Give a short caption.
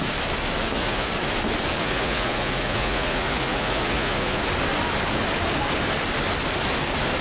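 Hot spring water running and splashing in a steady rush.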